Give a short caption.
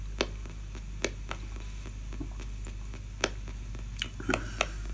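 Spirit box radio sweeping the AM band in reverse.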